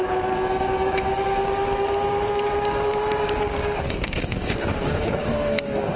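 Race car engine heard onboard, running at full throttle in a high gear with its pitch climbing slowly. About three and a half seconds in it lifts off, with a rough stretch of crackles and pops as the car slows, and a lower, wavering engine note comes back near the end.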